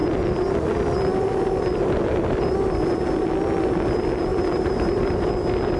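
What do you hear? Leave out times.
Quadcopter's brushless motors (Cobra C2213 2000kv) spinning 6×4.5 propellers: a buzzing whine that wavers up and down in pitch with the throttle, mixed with wind noise.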